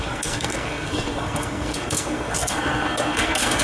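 Kitchen utensils clicking and clinking against cookware in a series of sharp, irregular taps that come faster and louder toward the end, with the loudest clink just before the end.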